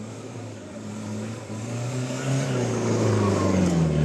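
Mahindra off-road jeep's engine revving hard on the trail, its pitch and loudness rising steadily over a few seconds.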